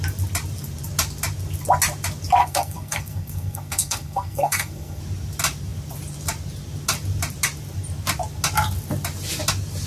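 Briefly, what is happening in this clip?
Hot frying oil in a wok crackling faintly, with small irregular pops and ticks, over a faint steady low hum.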